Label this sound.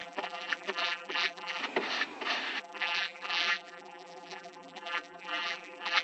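scraping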